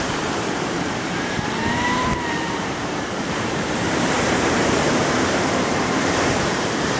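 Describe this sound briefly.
Caribbean Sea surf breaking on rocks and a seawall: a continuous rush of waves that swells and eases, with wind buffeting the microphone.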